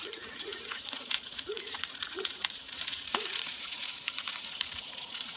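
Ribeye steak searing over hot charcoal on a small portable grill: a steady sizzle with frequent small crackling pops.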